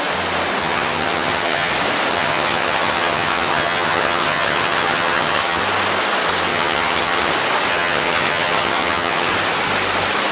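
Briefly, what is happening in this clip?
Shallow rocky river rushing over stones in small rapids: a steady, even water noise.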